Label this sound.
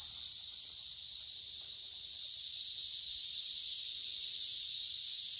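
cicada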